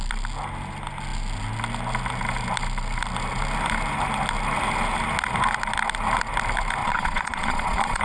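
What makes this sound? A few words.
UTV engine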